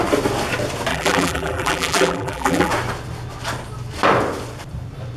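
Plastic bag wrapping and cardboard packaging rustling and crinkling as bicycle parts are pulled out of the box, with a few sharp knocks, the loudest about two and four seconds in, over a low steady hum.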